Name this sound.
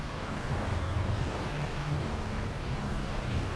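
surf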